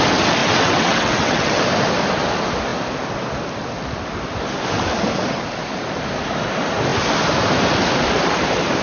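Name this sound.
ocean waves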